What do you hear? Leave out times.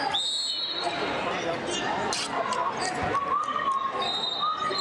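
Busy wrestling-hall ambience.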